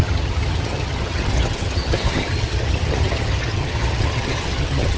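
Wind rumbling on the microphone, strongest in the first second and then easing, over light water lapping around a small boat.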